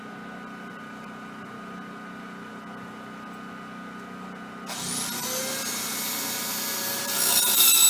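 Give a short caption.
A generator runs steadily in the background.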